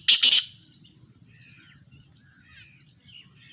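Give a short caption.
Caged male black francolin calling.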